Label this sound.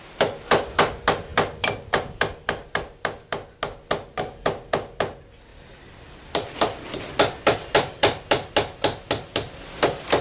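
mallet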